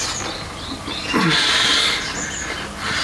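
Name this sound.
bird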